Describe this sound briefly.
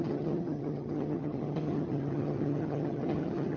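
JR 323 series electric train running between stations, heard on board: a steady rumble of wheels on rail with repeated clicks over rail joints.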